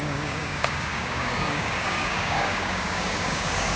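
Steady rumble of a vehicle engine, with a single sharp click about a second in.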